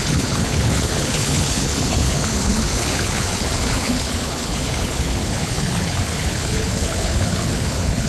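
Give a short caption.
Steady outdoor city street noise: an even hiss over a low rumble, like passing traffic, with nothing sudden standing out.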